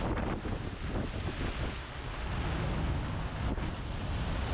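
Strong squall wind buffeting the microphone: a loud, steady rush with heavy low-pitched buffeting.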